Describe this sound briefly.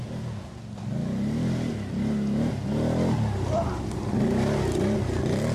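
Quad bike (ATV) engines revving up and down as the machines ride a rough dirt track, the pitch rising and falling over and over.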